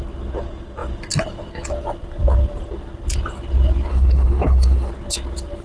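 Close-up chewing of a mouthful of food, with scattered sharp mouth clicks and a few soft low thumps; the loudest clicks come near the end.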